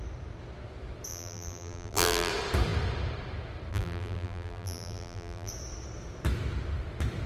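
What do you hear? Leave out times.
Basketball bouncing on a hardwood gym floor during solo shooting practice.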